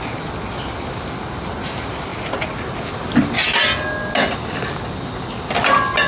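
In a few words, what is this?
utensils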